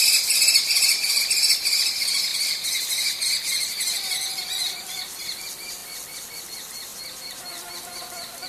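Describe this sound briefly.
Common kestrel giving its high, rapidly repeated kee-kee-kee call in one long unbroken series.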